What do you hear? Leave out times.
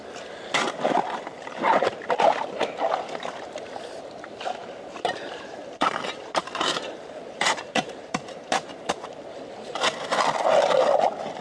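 Steel shovel digging into stony gravel: irregular scrapes of the blade and sharp clinks as it strikes stones.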